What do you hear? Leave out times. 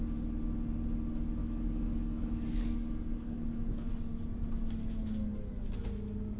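Alexander Dennis Trident Enviro400 double-decker bus's diesel drivetrain heard from inside the cabin while the bus drives.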